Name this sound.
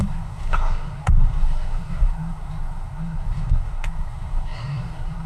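computer mouse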